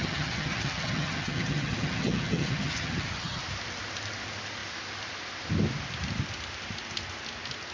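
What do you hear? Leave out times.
Heavy rain falling steadily on grass and a wet paved path, an even hiss throughout.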